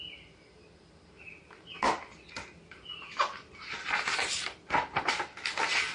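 A hardcover picture book handled close to the microphone: a sharp knock, then a stretch of rustling and scraping of paper and cover as the book is lowered.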